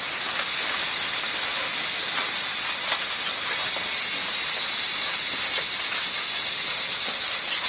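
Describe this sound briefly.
A steady, high-pitched drone of an insect chorus, with a few faint light clinks of spoons on steel plates.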